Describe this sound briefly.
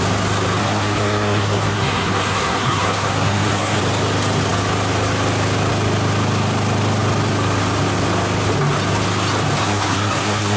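Multi-purpose chopper-shredder machine running steadily while shredding plant material: a continuous mechanical drone over a strong, steady low hum.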